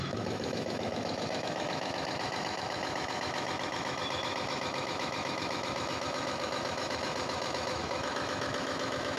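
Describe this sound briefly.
Hydraulic breaker on a backhoe arm hammering its chisel into the road surface in a fast, even stream of blows, over the machine's diesel engine running.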